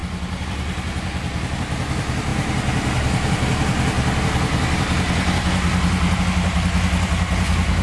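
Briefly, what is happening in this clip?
Honda VFR800's V4 engine idling steadily.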